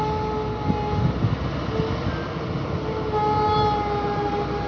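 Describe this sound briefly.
Heavy goods trucks' diesel engines running as they climb a curve, with a low rumble and a few knocks.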